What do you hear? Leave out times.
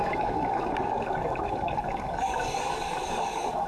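Scuba diver breathing through a regulator underwater.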